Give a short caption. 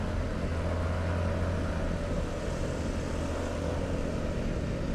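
A road vehicle on the move: a steady low engine hum with road and wind noise that hardly changes.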